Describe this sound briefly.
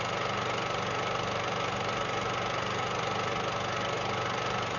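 A steady mechanical drone with a low hum and a higher whine, unchanging throughout, with no gunshots or blasts standing out.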